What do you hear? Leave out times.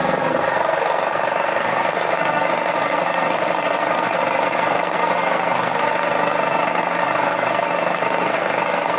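Modified Miele toy washing machine running, its small electric motor giving a steady whine as it turns the water-filled drum.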